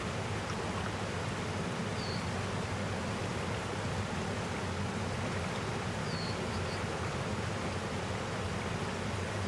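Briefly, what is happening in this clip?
Fast stream rushing and churning over rocks in a steady, loud whitewater roar.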